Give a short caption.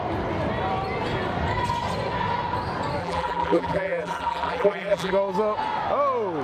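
A basketball dribbling and bouncing on a gym's hardwood floor, over the steady shouting and cheering of a crowd of spectators in the gym.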